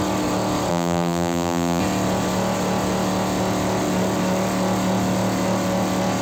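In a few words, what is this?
car engine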